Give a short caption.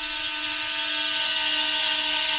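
Behotec C50-F electric landing-gear retract running on a 3-cell LiPo.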